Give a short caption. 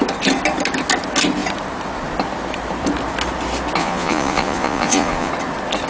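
Antique mantel clock ticking as its pendulum swings.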